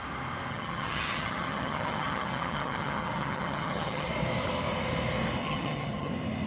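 NEB diesel multiple unit arriving at a station, its diesel engine running with the rumble of the wheels on the track and getting gradually louder as it pulls in. A brief hiss about half a second in.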